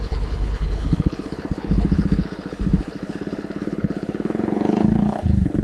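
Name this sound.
engine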